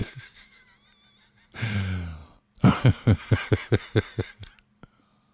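A man's voice sighs, then laughs in a run of short chuckles, about five a second.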